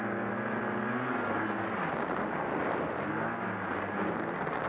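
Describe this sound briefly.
1100T snowmobile engine revving up and down over and over as the throttle is worked under load in deep snow.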